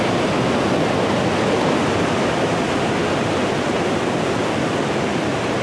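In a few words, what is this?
tsunami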